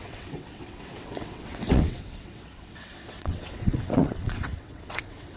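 A Skoda Scala hatchback's tailgate shut with one heavy thump about one and a half seconds in, then the clicks and knocks of a rear door handle being pulled and the door unlatching and swinging open around three and a half seconds in.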